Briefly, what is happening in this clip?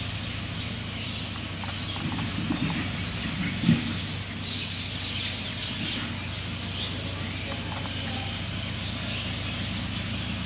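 Birds chirping over a steady low hum.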